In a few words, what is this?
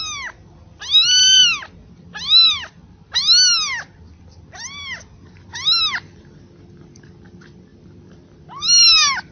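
kitten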